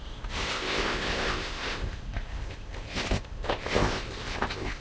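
Rustling noise, then several short knocks, from boxes and bags of food being handled and moved.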